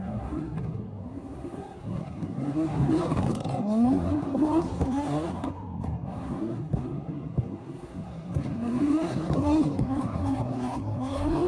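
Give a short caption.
A car doing donuts: its engine revs rise and fall in pitch over and over as the driver works the throttle, with tyres squealing and spinning on the asphalt.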